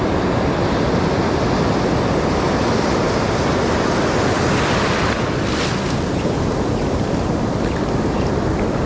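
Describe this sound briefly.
Ocean surf washing and breaking around the listener, with wind buffeting the microphone.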